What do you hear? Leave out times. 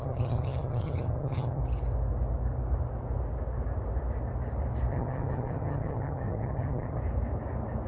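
Chukar partridge calling in rapid runs of short, repeated clucking notes, two runs in all, over a steady low rumble.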